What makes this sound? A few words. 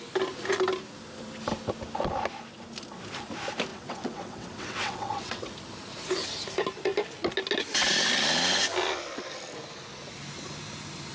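air cleaning gun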